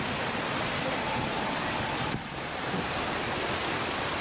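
Steady rush of splashing, churning pool water close to the microphone, with a brief dip a little over two seconds in.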